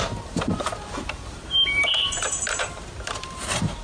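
Light clicks and knocks, with a few short high beeps about two seconds in.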